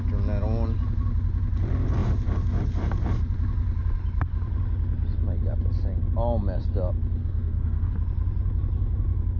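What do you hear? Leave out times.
A side-by-side UTV's engine idling steadily, with the small electric diaphragm pump of the bed-mounted sprayer running.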